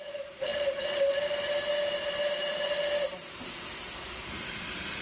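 Steam locomotive whistle blowing one steady note for about three seconds and then cutting off, leaving the hiss of escaping steam.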